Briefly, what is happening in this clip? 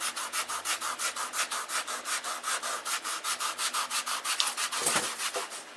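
Sandpaper rubbing on a balsa-wood block wingtip, hand sanding in quick, even back-and-forth strokes to shape the tip so it blends into the wing.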